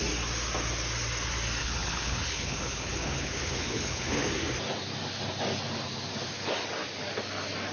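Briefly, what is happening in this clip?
Car wash pressure wand spraying water onto a car's wheels and front bumper: a steady loud hiss of the jet striking tyre, rim and paint, with a low steady hum underneath.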